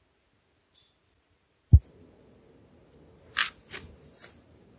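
A single sharp low thump about one and a half seconds in, then about five light clicks over the last two seconds: the push buttons on a stainless range hood's control panel being pressed to switch on its LED lights.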